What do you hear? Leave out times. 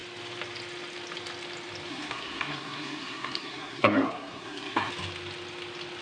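Onions and panch phoron sizzling in hot mustard oil in a kadhai as sliced parwal (pointed gourd) goes in, with a steady frying hiss.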